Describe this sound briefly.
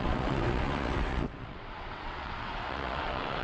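City street traffic noise.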